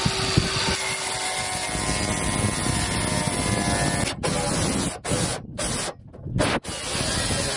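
Angle grinder with a cutting disc cutting through sheet metal, rounding off a corner of the panel. The grinding runs loud and steady, breaking off in several short gaps about halfway through.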